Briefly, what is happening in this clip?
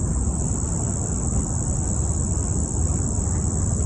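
Crickets singing in a continuous high-pitched drone that never breaks, over a low steady rumble.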